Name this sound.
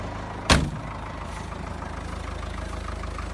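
diesel engine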